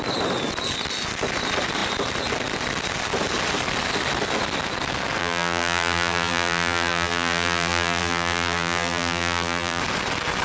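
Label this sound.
firecrackers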